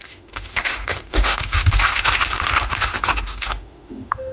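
A plastic pouch of peeled quail eggs crinkling and crackling as it is handled and opened. The rustle is dense and irregular, thins out about three and a half seconds in, and loud noise starts again right at the end.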